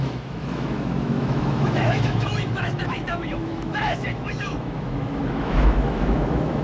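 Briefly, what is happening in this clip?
A school bus driving, its engine running steadily.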